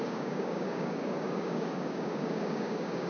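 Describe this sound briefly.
Honeybees of an opened hive humming steadily around a comb frame crowded with bees: an even, dense buzz.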